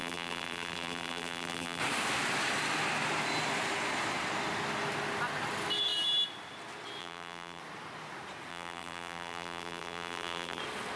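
Busy roadside traffic noise from passing cars and motorbikes. A short horn toot sounds about halfway through, and then the noise suddenly drops to a quieter level.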